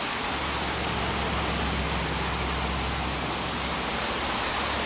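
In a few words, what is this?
rain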